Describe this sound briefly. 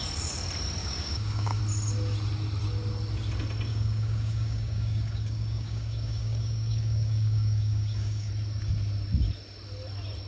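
A steady high insect trill.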